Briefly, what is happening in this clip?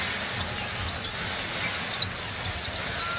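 Arena crowd noise with a basketball being dribbled on the hardwood court during live play, and a few short sharp knocks.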